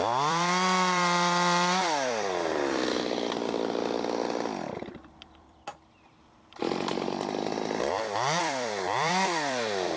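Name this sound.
chainsaw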